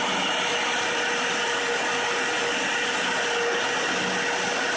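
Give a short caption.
Fein KBM 32 Q magnetic core drill running steadily under load with a constant motor whine, its 18 mm annular cutter boring into a steel beam.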